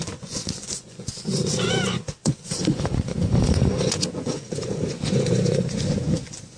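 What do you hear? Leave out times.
Maine Coon mother cat and her ten-day-old nursing kittens purring in a steady pulsing rumble, with a few brief high squeaks.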